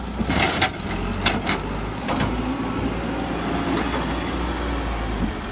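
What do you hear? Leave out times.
Caterpillar 434E backhoe loader's diesel engine running steadily as the machine drives with a loaded front bucket of soil.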